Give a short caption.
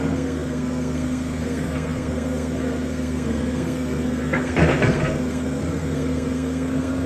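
Caterpillar 320D hydraulic excavator's diesel engine running steadily under digging load, its pitch wavering slightly as it works.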